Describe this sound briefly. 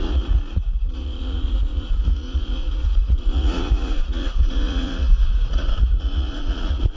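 Beta two-stroke enduro motorcycle engine revving up and down over and over as it climbs a rough dirt track, with brief throttle cuts.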